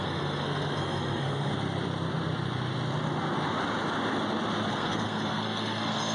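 Steady road-traffic noise from a highway: car and truck engines and tyres passing below.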